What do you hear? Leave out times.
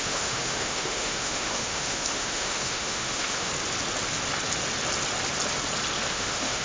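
Thunderstorm rain falling steadily.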